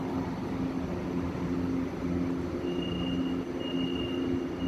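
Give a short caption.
São Paulo Metro trains in a station: the rumble of a train moving along the platform.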